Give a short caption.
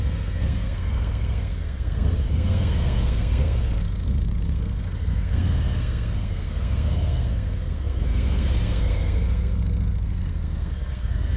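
Harley-Davidson Ultra Limited's V-twin engine running at low speed as the touring motorcycle circles slowly.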